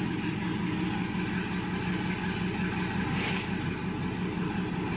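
Dodge Charger Scat Pack's 6.4-litre HEMI V8 idling loud and steady, warming up a minute or so after a cold start following two months of sitting.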